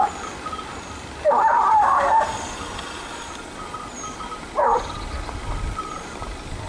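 Running hounds baying as they follow a wild boar's trail. There is a short cry, then a longer run of barking about one and a half seconds in, and single cries around four and a half seconds in and near the end.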